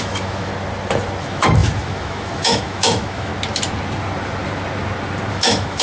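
Sharp metal clicks and knocks from a socket and long torque wrench being fitted onto a truck's front axle hub nut and set to tighten it. There is one heavier thump about one and a half seconds in and a pair of quick clicks near the end.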